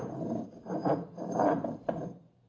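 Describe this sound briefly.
Black stone mortar and pestle (rolu) worked by hand.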